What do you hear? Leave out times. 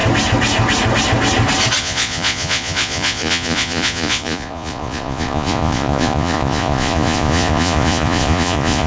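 Mechanical power hammer running with a dense, rapid clatter.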